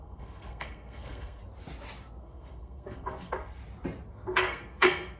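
A Hampton Bay Jericho II ceiling fan running with a low steady hum, while a series of short clicks and rattles sound, the two loudest close together near the end.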